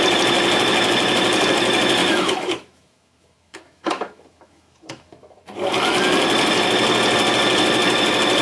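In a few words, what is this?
sewing machine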